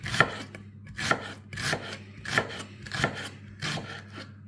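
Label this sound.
knife chopping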